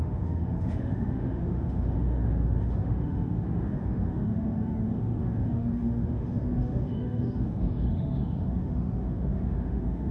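Outdoor ambience: a steady low rumble, with a few faint high chirps about two-thirds of the way through.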